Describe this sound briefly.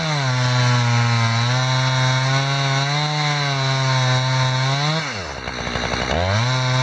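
Two-stroke chainsaw running under load as it rips lengthwise through a spruce log in a homemade Alaskan-style chainsaw mill, the engine note wavering as the cut goes.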